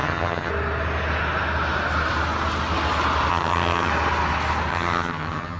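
A Honda N-ONE race car going by on the circuit, heard from the grandstand. Its engine and tyre noise swells to a peak a few seconds in, then fades out near the end.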